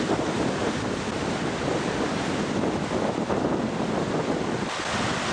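Wind buffeting the microphone over waves on a large reservoir: a steady rushing noise that swells and eases slightly.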